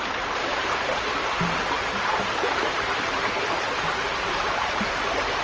Zhonggua Rd., Puli Township - On the river bank
Stream, River and flow
Zoom H2n MS+XY
Nantou County, Taiwan, 28 April 2016